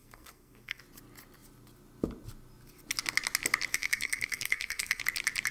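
A dropper bottle of hobby paint shaken hard, its mixing ball rattling rapidly and evenly with a ringing edge for about three seconds, to mix the paint before it is dispensed. A single thump about two seconds in comes before it.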